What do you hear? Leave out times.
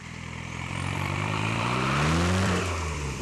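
TDI turbodiesel engines through straight-piped exhausts, heard across several clips. They are revved several times, each rev rising and falling in pitch. After a sudden break, one engine holds a steady idle under a thin whine that climbs slowly in pitch.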